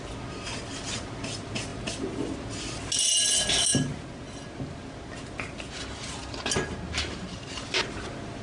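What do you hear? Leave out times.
Potting soil rustling and terracotta pots knocking and scraping on a galvanized metal tub as houseplants are repotted by hand, in scattered bursts with a few light clinks.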